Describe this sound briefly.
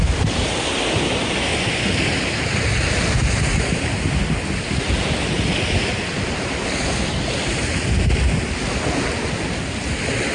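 Wind buffeting the microphone in several low gusts over a steady rushing hiss, with one short low bump late on.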